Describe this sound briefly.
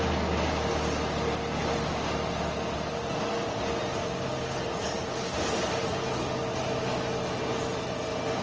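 Mercedes-Benz O345 Türk city bus running, its diesel engine giving a low drone with a steady whine over road noise.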